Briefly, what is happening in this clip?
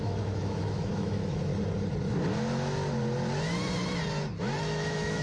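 Mega truck's engine heard from inside the cab, loud throughout.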